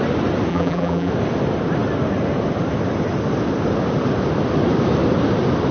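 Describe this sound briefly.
Steady rush of ocean surf and wind, an even noise with no breaks.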